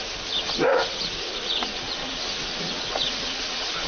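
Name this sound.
dog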